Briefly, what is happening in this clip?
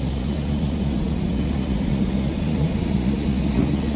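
DBAG Class 423 electric multiple unit running on the line, heard from inside the passenger car.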